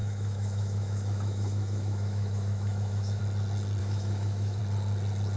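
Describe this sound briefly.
An engine running steadily with a constant low drone that grows slightly louder over the stretch.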